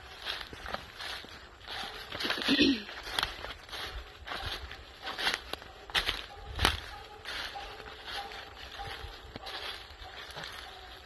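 Footsteps crunching through dry leaf litter and brush at a brisk walk, uneven and continuous, with a brief pitched call about two and a half seconds in.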